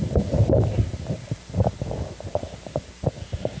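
Handheld microphone being lifted off its stand and handled, giving a run of irregular low thumps and short knocks.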